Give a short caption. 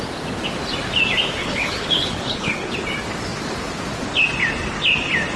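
Steady rush of a swollen, fast-flowing river in flood, with a bird calling over it: a string of short falling chirps.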